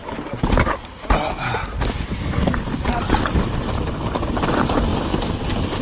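Mountain bike rolling fast down a rocky dirt trail: the tyres crunch over loose stones, and the bike rattles and knocks as it hits rocks, with the hardest knocks about a second in.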